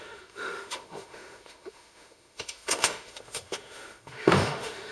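A few scattered clicks and knocks, the loudest a thump about four and a half seconds in.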